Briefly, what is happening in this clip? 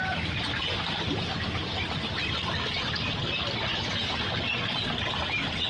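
Water trickling at a spring-fed pool, with poultry around.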